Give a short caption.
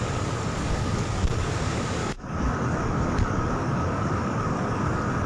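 Floodwater surging through open dam spillway gates: a loud, steady rush of water.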